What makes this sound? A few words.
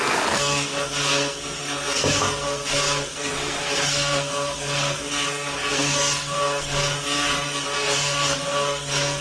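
drill press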